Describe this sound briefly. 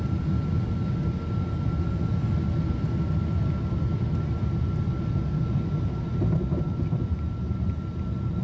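Loud, steady low rumble inside the cabin of a Boeing 777-200 in flight, from its disintegrated right engine with the front cowling torn away, after an uncontained engine failure. A thin, steady high whine sits above the rumble.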